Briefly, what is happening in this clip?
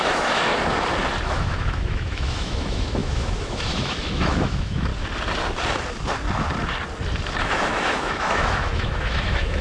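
Wind buffeting a skier's action-camera microphone, with the rasp of skis carving and scraping over groomed snow, swelling and fading with each turn.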